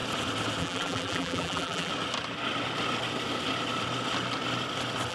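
Food processor motor running steadily, grinding soaked almonds, peanuts and dates into a paste, with faint scraping of an apple on a metal box grater.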